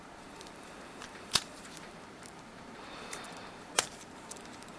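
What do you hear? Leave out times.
About ten irregular, sharp plastic clicks as the tight snap-on spine of a Switcheasy Rebel Serpent iPhone case is pried at by hand; the spine is stiff and really tough to get off.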